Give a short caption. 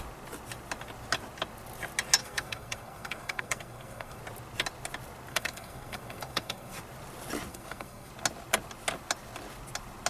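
Irregular clicks, taps and rattles of hand work fastening the bolts of a car's heater blower fan behind the glovebox: metal fasteners and tools against the plastic housing.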